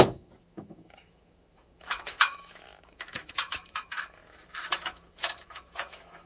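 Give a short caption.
Hand work on an Onan MicroLite 2800 generator's air filter housing and compartment: a scattered series of plastic clicks, snaps and knocks as the filter cover and retainer clip are pressed into place and the louvered access door is handled shut.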